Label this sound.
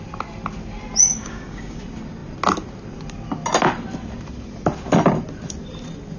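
hand tools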